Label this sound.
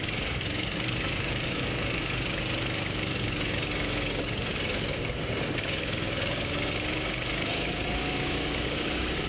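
kart engine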